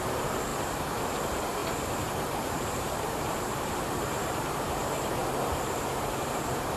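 Insects chirping high and shrill in even pulses, a little more than one a second, over a steady low background rumble.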